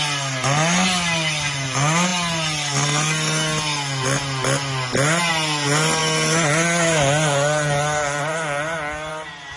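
Suzuki AX100 single-cylinder two-stroke engine on a homemade motorized drag bicycle, revved in short blips about once a second, then held at a wavering rev. It fades away near the end as the bike pulls off.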